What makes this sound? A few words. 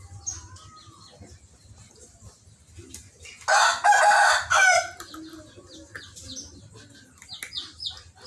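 animal call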